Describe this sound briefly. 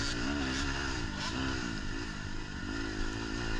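Dirt bike engine ridden hard in a race, its pitch rising and falling again and again as the rider works the throttle and gears. Clattering runs under it, with a few sharp knocks.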